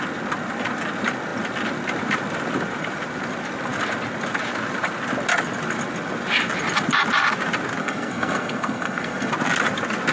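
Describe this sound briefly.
A car driving over a loose gravel track, heard from inside the cabin.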